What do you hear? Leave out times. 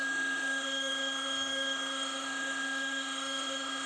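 Shop vac running steadily through a Vinyl Vac wand resting on a spinning wet vinyl record, sucking the cleaning fluid and rinse water out of the grooves. A steady motor whine holds one pitch over a hiss of air.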